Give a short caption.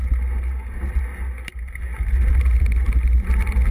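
Wind and ride noise on a handlebar-mounted camera's microphone as a mountain bike rides downhill, with occasional knocks from the bike over bumps.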